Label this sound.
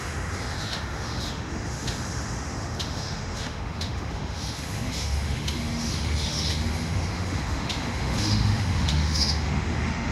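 songbird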